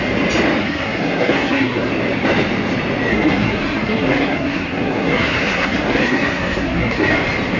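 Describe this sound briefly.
BNSF freight train cars rolling steadily past at speed: a continuous loud rumble with the clickety-clack of wheels over the rail and a faint high wheel whine.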